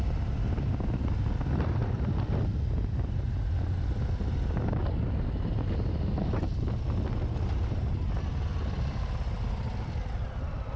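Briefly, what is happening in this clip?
Heavy wind rumble on a GoPro's microphone on a moving Harley-Davidson motorcycle, with the bike's V-twin engine running underneath.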